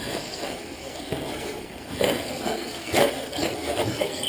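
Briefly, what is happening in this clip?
Several radio-controlled off-road cars racing on a clay track: a continuous run of small motors and tyres, broken by scattered sharp knocks as cars land from jumps and hit bumps.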